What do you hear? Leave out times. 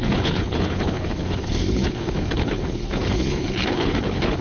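Strong wind buffeting the microphone: a loud, steady low rumble with scattered crackles.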